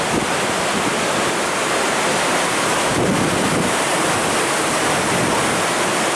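Loud, steady rush of fast-flowing creek water.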